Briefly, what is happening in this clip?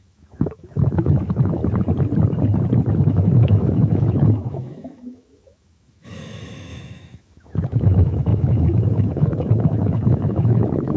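Scuba diver breathing through a regulator: a short hissing inhale.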